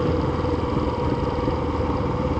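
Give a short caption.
Yamaha FZ25 motorcycle's single-cylinder engine running steadily as the bike rides along.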